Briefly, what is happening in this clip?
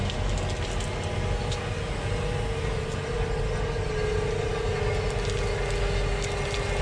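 Volvo EWR 150E wheeled excavator's diesel engine running steadily.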